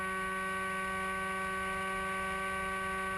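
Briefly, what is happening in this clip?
Brushless electric motor and propeller of a Dynam Hawk Sky RC glider, heard from its onboard camera, whining at a nearly constant pitch under steady throttle. Wind buffets the microphone underneath as a fluttering low rumble.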